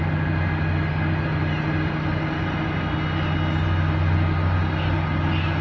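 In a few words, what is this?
tugboat engine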